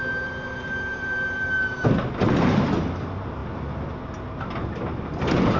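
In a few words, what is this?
trailer door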